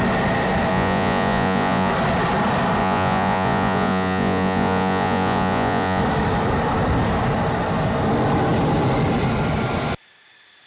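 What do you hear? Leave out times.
F-16 fighter jet engine running on the ground: a steady rushing noise with a high whine, heard in several clips joined by abrupt cuts.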